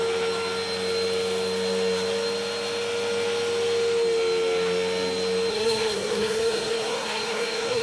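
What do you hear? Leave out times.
Bissell Helix upright vacuum cleaner running on carpet, its motor holding one steady humming pitch with a hiss of airflow over it. The loudness swells and dips slightly as it is pushed back and forth.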